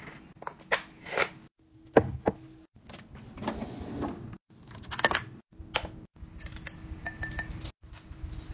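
Glass storage jars and lids handled on a countertop and in a drawer: a string of short clinks and knocks, the sharpest about two seconds in, with the soft rustle of dry mix and seasoning being poured and spooned in. The sound breaks off abruptly several times between short pieces.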